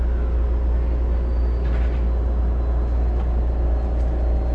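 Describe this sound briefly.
Osaka Monorail train heard from inside the driver's cab as it pulls away from a station: a steady low hum.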